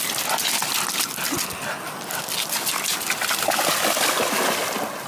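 Entlebucher mountain dog running through shallow river water: a quick patter of paw steps and splashes that fades toward the end.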